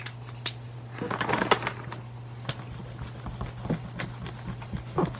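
Paper and markers being handled on a tabletop: scattered light taps and clicks, with a short burst of paper rustling about a second in, over a steady low hum.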